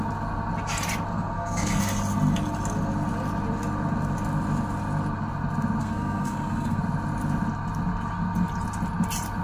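Wet clay squishing and rubbing under a potter's hands as a clay pot turns on the wheel, over a steady low hum, with a few brief sharper noises.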